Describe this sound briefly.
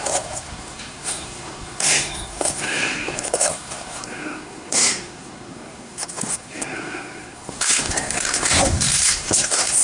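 Cardboard template being handled and held against a plastic mud flap: irregular rustling, scraping and light knocks.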